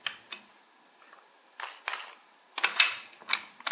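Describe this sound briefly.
Large plastic building blocks being pressed together and handled: an irregular run of sharp plastic clicks and clatters, some much louder than others, with short pauses between them.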